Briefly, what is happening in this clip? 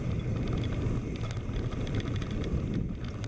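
Wind rushing over a GoPro's microphone during a fast mountain-bike descent of a dirt singletrack, a steady low rumble with constant small rattles and clicks from the tyres and bike on the rough, cracked trail.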